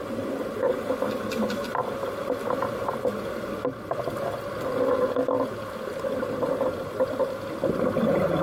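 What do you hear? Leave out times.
Muffled underwater noise picked up through an underwater camera.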